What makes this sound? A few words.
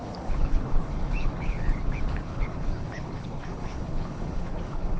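wind noise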